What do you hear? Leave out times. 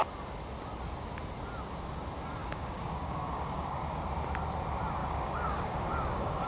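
Crows cawing, short calls singly and in twos and threes, over a steady low outdoor rumble that slowly grows louder.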